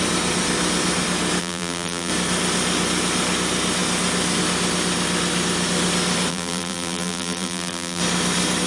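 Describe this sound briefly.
Wood-Mizer LT35 portable bandsaw mill sawing white oak: the engine runs steadily under load while the band blade cuts through the log with a steady hiss.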